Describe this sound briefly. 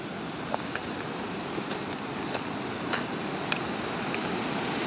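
Small mountain creek tumbling down a rocky slope.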